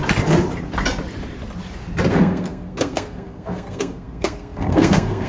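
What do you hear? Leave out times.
1995 KMZ (Karacharovsky plant) passenger lift: its sliding doors open and close with a run of clacks and knocks.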